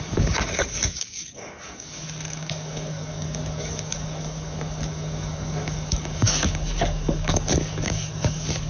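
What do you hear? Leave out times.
Paper football stickers and album pages handled close to the microphone.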